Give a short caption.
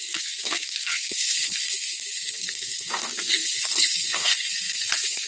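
Cubed marinated chicken breast and onion sizzling in a little hot oil in a pan, with frequent short clicks and scrapes of a utensil stirring against the pan.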